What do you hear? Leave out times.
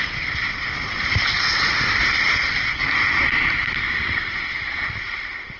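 Snowboards sliding and carving over packed snow.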